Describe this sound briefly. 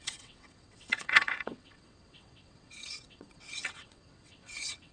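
A long knife shaving and splitting green bamboo into thin strips.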